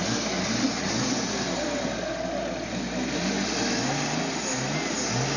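Off-road 4x4's engine revving as it crawls through a deep dirt hole, its pitch rising and falling in short surges as the throttle is worked.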